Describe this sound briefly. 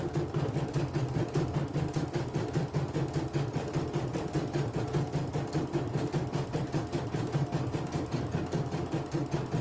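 CNY E900 embroidery machine stitching a test design, its needle going in a rapid, even rhythm without a break.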